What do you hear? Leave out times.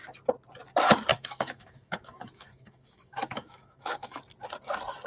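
Foil trading-card pack and cardboard box being handled and opened: crinkling and sharp crackles of the wrapper.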